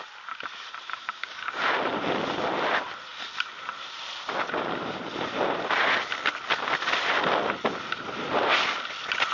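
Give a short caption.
Wind buffeting the microphone of a downhill skier, mixed with the hiss and scrape of skis on packed snow.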